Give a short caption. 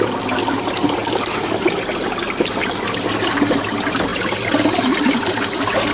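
Water continuously splashing and churning along the side of a moving kayak hull, with a faint steady low hum underneath.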